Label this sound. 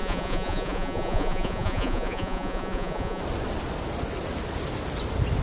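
wind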